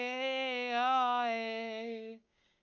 "dead drops sonore à distance"
Questionnement et détournement du langage sont les sujets abordés à travers l’installation de ces deux Deads Drops sonores. Entre la ville de Rennes et Barcelone les fichiers sonores contenus dans ces Dead Drops constituent un moyen de communication par l’utilisation d’un langage abstrait, voire d’un nouveau langage, à la manière d’Isidore Isou dans son œuvre « traité de brave et d’éternité » ou encore Guy Debord qui explore le détournement au près des lettristes.
Dans la dead drop de Barcelone se trouve l’élocution des consonnes de la description du projet, alors que dans celle de Rennes l’élocution des voyelles. Cela opère donc une discussion entre les deux villes par un dialogue de mise en abîme à la sonorité absurde faisant appel à la notion de répétition et de non-sens.